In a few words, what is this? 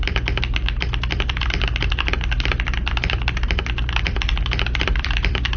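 mechanical keyboard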